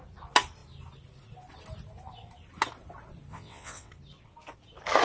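A few sharp clicks and knocks from a hand working a satellite-dish pole, spaced a second or more apart, then a short rough scraping noise near the end.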